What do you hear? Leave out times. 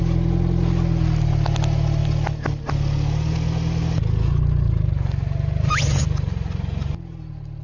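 Car engine running low and steady while a tyre rolls slowly over soft and crunchy things.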